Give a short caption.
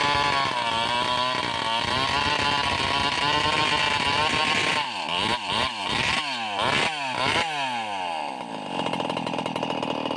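Two-stroke chainsaw engine running continuously at speed, its pitch repeatedly dipping and rising as the revs change.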